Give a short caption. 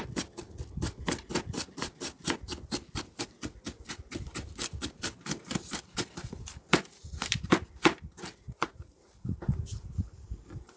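Kitchen knife slicing a carrot into thin strips on a cutting board.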